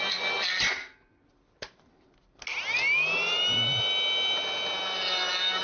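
Electric straight die grinder running a rotary burr in the cast-iron oil passage to the oil filter of a Toyota 1G-FE block, enlarging the channel to improve oil flow. It whines steadily with a few sharp clicks from the burr catching the metal, cuts off about a second in, then restarts about a second later, its whine rising as it spins back up and then holding steady.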